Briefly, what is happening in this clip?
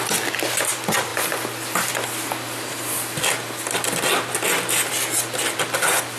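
Nearly four-week-old kittens mewing and wrestling.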